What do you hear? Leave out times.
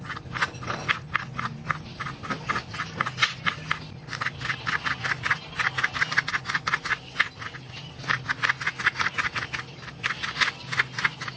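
Kitchen knife cutting food on a plastic cutting board: a rapid run of sharp clicks as the blade strikes the board with each slice, with short pauses between runs.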